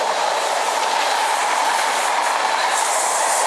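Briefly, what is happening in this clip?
Hauled Mk3 passenger coaches passing close at speed, with steady wheel-on-rail noise.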